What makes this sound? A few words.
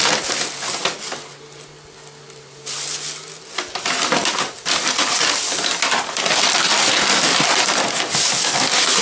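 plastic bag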